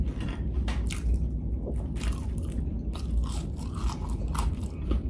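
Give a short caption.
A person chewing food close to the microphone, with irregular crisp crunches and bites throughout.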